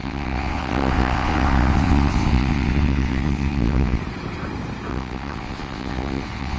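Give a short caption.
NSW TrainLink XPT carriages rolling past a level crossing, wheels rumbling on the rails, with the crossing bell ringing faintly and evenly.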